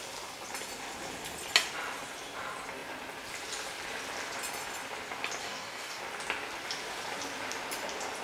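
Masala-coated chicken pieces deep-frying in medium-hot vegetable oil: a steady sizzle with small crackling pops as pieces are lowered in one by one with tongs. A single sharp click about one and a half seconds in.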